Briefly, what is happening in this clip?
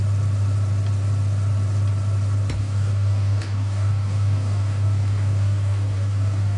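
Wooden spoon stirring and scraping a cream sauce and penne around a stainless steel frying pan.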